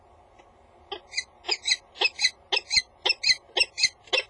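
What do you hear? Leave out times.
Female peregrine falcon calling: a few short calls.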